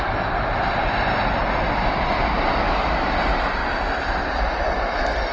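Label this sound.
jet airliner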